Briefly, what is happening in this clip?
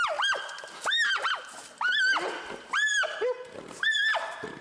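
Giant panda squealing in distress during a fight.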